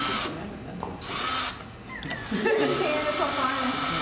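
Cordless drill/driver whining in short runs against a guitar headstock: it runs, stops about half a second in, gives a brief burst just after a second, then runs again through the second half while people talk.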